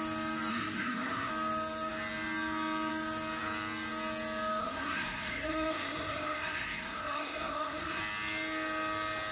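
Rottler CNC machining centre's spindle and cutter porting an aluminium intake manifold runner under flood coolant: a steady machining whine of several held tones that break off and return every second or two as the tool moves through the cut.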